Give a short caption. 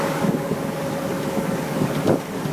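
1928 Graham Brothers truck driving down the road: the engine and drivetrain run steadily with a tone that drifts slowly lower, heard from the open cab with wind buffeting the microphone and occasional knocks and rattles from the body.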